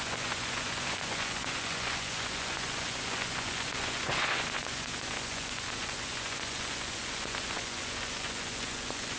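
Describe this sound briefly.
Steady hiss and crackle of an old film soundtrack with no narration, over a faint low hum.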